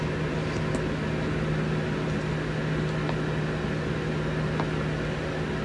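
Steady low hum over an even hiss of room background noise, with three faint clicks.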